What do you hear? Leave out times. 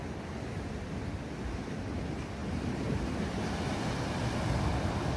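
Sea waves breaking and washing up a pebble shore.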